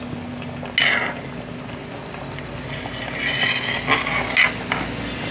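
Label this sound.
spatula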